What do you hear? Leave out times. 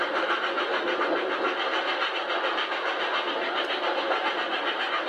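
Steam trains running at speed side by side: an R class steam locomotive working hard alongside, its fast exhaust beat mixed with the clatter of carriage wheels on rail. The sound is thin and lacks bass, as from an old VHS tape played back through a TV speaker and re-recorded.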